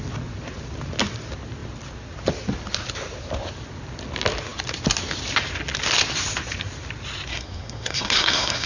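Pages of a thin-paper Bible being turned and rustled by hand while a passage is looked up: a series of short papery swishes and soft taps, louder in the second half.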